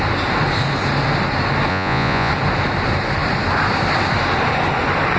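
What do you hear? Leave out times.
Kawasaki R160B subway car running at speed, heard from inside the car: a steady rushing rumble of wheels on rail and air past the car, with a faint low hum underneath.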